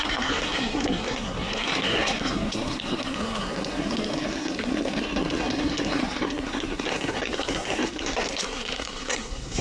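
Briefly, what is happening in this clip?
Specialized Rockhopper hardtail mountain bike ridden over a dirt trail: a steady rush of tyre noise on dirt and gravel with scattered clicks and rattles from the bike, and a faint steady hum underneath.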